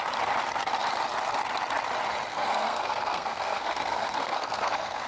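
Plastic toy car pushed by hand along rough stone, its plastic wheels rolling with a steady grinding rattle of many fine ticks.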